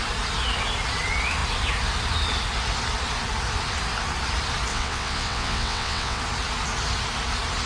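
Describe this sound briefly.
Steady hiss of countryside rain.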